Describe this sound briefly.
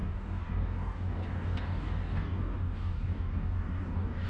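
Steady low outdoor background rumble.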